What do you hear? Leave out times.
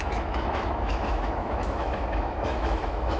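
Narrow-gauge train approaching from a distance: a steady low rumble of the train running on the rails, with a few faint clicks.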